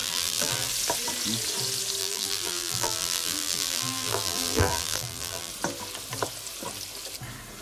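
Diced bacon sizzling in hot oil in a nonstick pan, stirred with a spatula that clicks and scrapes against the pan, with one louder knock just under five seconds in. The sizzle is strong at first and dies down in the second half.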